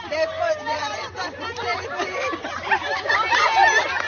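A group of women's voices talking over one another, a steady babble of overlapping chatter.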